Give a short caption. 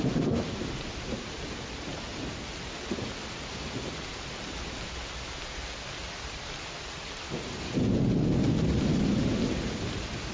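Steady rain with three low rolls of thunder.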